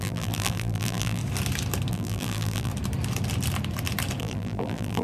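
Plastic snack packet crinkling and crackling in irregular bursts as it is handled and pulled open, over a steady low hum.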